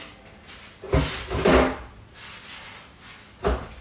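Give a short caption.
Handling noise from painting: a few knocks and clatters of a paintbrush against a plastic paint tub.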